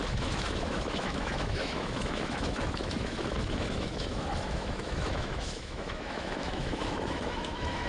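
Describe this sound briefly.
Enduro motorcycle engine running and revving up and down over rough ground, under heavy wind rush and frequent knocks and rattles.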